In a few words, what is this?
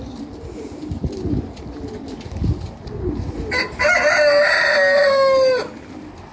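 rooster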